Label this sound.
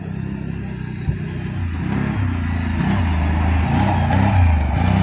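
ATV engine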